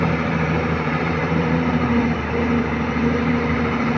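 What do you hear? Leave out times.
Kobelco SK200 hydraulic excavator's diesel engine running steadily as it digs and swings.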